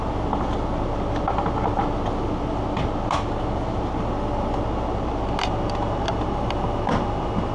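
Irregular plastic clicks and snaps as an engine-bay plastic cover and wiring clips are pressed back into place over the oil filter housing, the sharpest about three seconds in and near the end, over a steady background hum.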